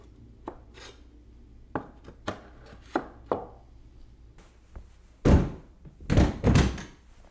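Thin plywood divider slid into the ribs of a plastic Flex Stack Pack toolbox, making several light wooden taps and knocks against the plastic. About five seconds in come three louder knocks from the hard-plastic stacked toolboxes being handled.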